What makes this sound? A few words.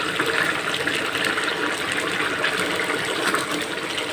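boiling curry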